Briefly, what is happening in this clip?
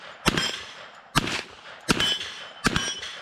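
TNW Aero Survival Rifle, a 10mm carbine, firing semi-automatic.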